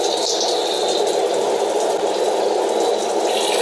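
Shower head running: a steady spray of water falling without a break.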